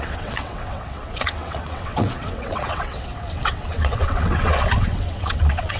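Canoe paddle strokes: a single-bladed paddle dipping and pulling through lake water, with a few sharp knocks, the sharpest about two seconds in. A low rumble comes in about four seconds in.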